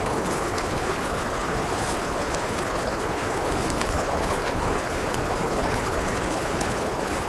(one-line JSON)
{"title": "Trégastel, France - Sea, Wind & Rain", "date": "2015-03-02 12:24:00", "description": "La pluie tombe sur le sol meuble entre les arbres et la plage.Un peu de vent.\nSoft rain falling on soft dirt under some trees, next to the beach.A little wind.\n/Oktava mk012 ORTF & SD mixpre & Zoom h4n", "latitude": "48.84", "longitude": "-3.50", "altitude": "4", "timezone": "GMT+1"}